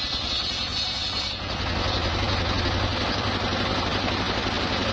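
Homemade circular saw bench powered by a single-cylinder diesel engine: the blade rips a board lengthwise with a high whine for about the first second and a half, then the cut ends and the blade and engine run on freely with a steady low chugging.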